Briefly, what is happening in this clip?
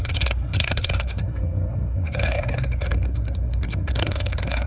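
Big-game conventional reel being cranked hard in repeated runs of turns, its gears whirring and clicking in about half a dozen short bursts as a hooked yellowfin tuna is reeled toward the boat. A steady low rumble runs underneath.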